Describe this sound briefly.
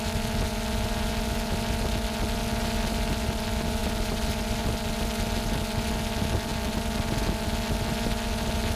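Drone's electric motors and propellers running with a steady whining hum over a rush of air, loud and close on the drone's own camera microphone as it hovers.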